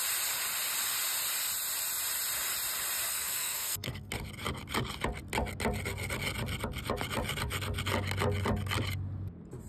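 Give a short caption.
Oxy-fuel cutting torch hissing as it cuts away a broken excavator bucket tooth, in two spells.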